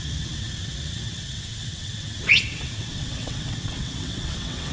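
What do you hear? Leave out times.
Insects buzzing steadily in the forest.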